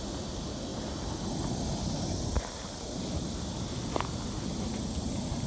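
Steady high-pitched buzzing of summer insects, with the soft tread of footsteps on grass underneath and two light clicks, about two and a half and four seconds in.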